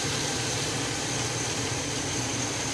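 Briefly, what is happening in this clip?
The freshly rebuilt engine of a 1999 Chevrolet Silverado 1500 idling steadily, heard close up with the hood open.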